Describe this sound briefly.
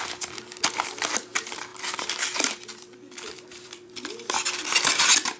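Foil trading-card packs and plastic wrapping crinkling and rustling as the packs are pulled out of a cardboard box and handled.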